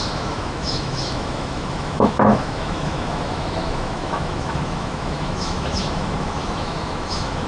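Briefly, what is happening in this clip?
Small birds chirping on and off in the background, with sharp knocks from tools and hooks being handled on the worktable.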